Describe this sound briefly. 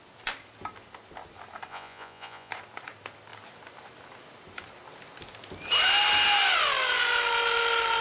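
Light clicks and knocks of handling.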